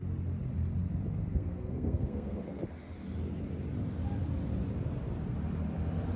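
Steady vehicle noise with a low rumble, mixed with wind on the microphone, cutting off suddenly near the end.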